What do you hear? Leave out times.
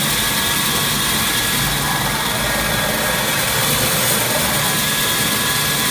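Steady mechanical whirring of a manual maxi-roll paper cutting machine running, its spinning blade cutting a roll of tissue paper.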